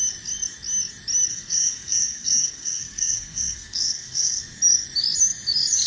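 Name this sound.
prinia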